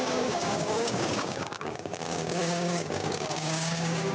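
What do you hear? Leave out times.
WRC Rally1 cars' turbocharged engines revving hard on gravel, the engine note climbing and dropping sharply again and again through gear changes as the cars pass, over the hiss of sprayed gravel.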